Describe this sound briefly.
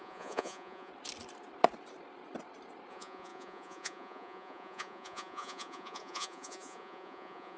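Scattered plastic clicks and scrapes as a FreeStyle Libre 2 sensor applicator and sensor pack are handled and fitted together, over a steady low hum.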